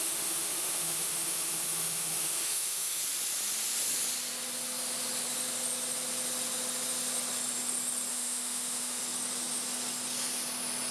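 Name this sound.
air compressor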